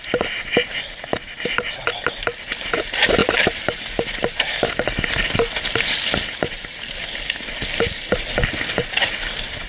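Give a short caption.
Electric mountain bike clattering over a rough, stony trail at speed: a dense, irregular run of knocks and rattles from tyres, chain and frame over a steady hiss.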